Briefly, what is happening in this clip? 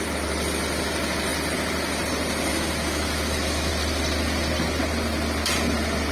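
Large Komatsu hydraulic excavator running with a steady low diesel drone while it loads sand.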